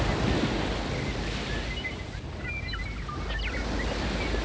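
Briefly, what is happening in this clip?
Waves washing onto a sandy beach.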